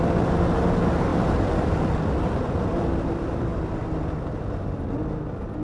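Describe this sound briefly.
Porsche GT3's flat-six engine heard from on board, pulling hard through the gears with its pitch climbing in steps at each upshift.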